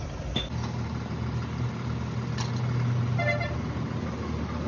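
A motor vehicle's engine running close by with a low steady hum that grows louder for a few seconds, a short horn toot about three and a half seconds in, and a couple of sharp clicks.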